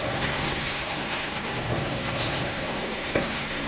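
Onion, garlic, ginger and green chilli paste sizzling in hot oil in a wok as it is stirred with a wooden spatula, with a steady frying hiss and scattered small crackles. The paste is being fried until fragrant, before tomatoes go in.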